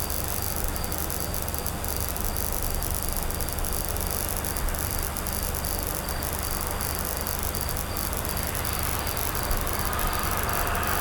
Crete, Chersonisos, in front of hotel - transformer whispers
gentle snaps and sparks of a transformer and a night cricket. unable to get a clean recording even at 4 in the morning. a car entered the sound scape.